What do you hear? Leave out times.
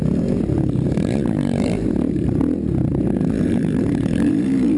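Dirt bike engine revving under load as it is ridden through sand dunes, its pitch climbing and dropping over and over with the throttle.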